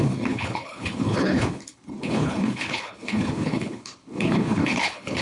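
Ab wheel rolling out and back over a tile floor, a rolling rumble about once a second, each ending in a short pause as the direction changes.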